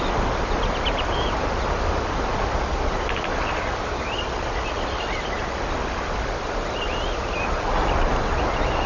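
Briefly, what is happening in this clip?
Steady wind noise on an outdoor microphone.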